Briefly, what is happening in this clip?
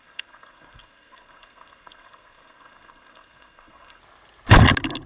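Underwater recording.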